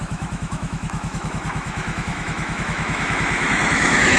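Motorcycle engine running at a steady cruise with an even, rapid low pulsing while riding on the road. A rush of noise swells over the second half and peaks near the end.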